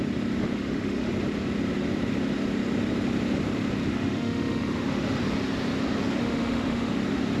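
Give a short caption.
Touring motorcycle engine running steadily at motorway cruising speed, heard from the rider's seat over wind and road noise.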